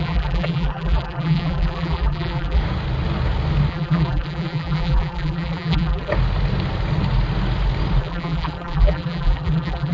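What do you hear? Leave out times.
Steady low wind rumble on the microphone of a camera riding on a bicycle climbing a paved road. A car that has just passed fades away in the first moment, and a few faint clicks come from the bike.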